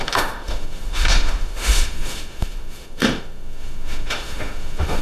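Kitchen cabinet door opened and things handled inside: an irregular run of knocks, rustles and a couple of sharp clicks.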